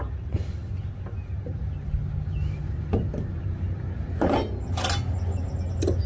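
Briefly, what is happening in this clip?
Steel planer blade and clamping hardware clinking as they are handled: a few light taps.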